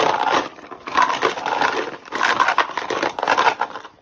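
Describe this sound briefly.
A small cardboard box full of round numbered key tags rattling and clattering as it is shaken hard, in about four bursts of shaking.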